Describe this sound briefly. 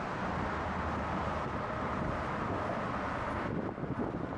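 Tugboat's diesel engine running steadily, a low hum under a broad rushing noise, with wind buffeting the microphone.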